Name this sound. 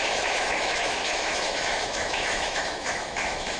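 background noise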